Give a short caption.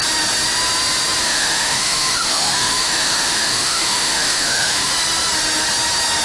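Cinewhoop FPV quadcopter's brushless motors and ducted propellers whining loudly, the pitch gliding up and down with the throttle.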